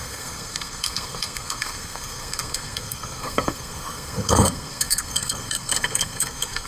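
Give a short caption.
Tongue-and-groove pliers gripping and turning a metal liquid-tight MC cable connector to tighten it. The sound is a series of light, irregular metallic clicks and ticks.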